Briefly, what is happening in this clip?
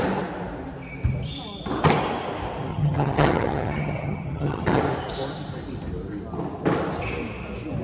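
A squash rally.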